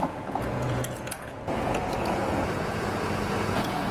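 Steady vehicle and traffic noise at a petrol station, with a few short clicks as the car's fuel filler flap is handled and the pump nozzle is lifted from the dispenser.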